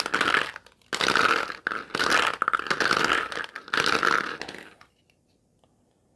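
Small hollow plastic capsule eggs rattling and scraping against each other and the bowl as hands stir through them, in loud irregular clattering bursts that stop about five seconds in.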